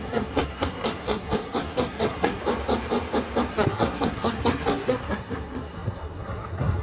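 Steam locomotive working under steam with a rapid, even exhaust chuff of about four beats a second. Near the end the chuffs fade and a low rumble of the train rises.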